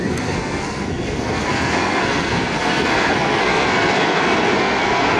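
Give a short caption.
The Rolls-Royce Trent 500 jet engines of an Airbus A340-500 on its landing roll make a steady rush of engine and air noise, with wind on the microphone.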